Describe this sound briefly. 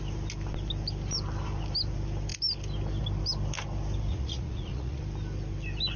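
Newly hatching chick peeping from its egg while bits of shell are picked off by hand.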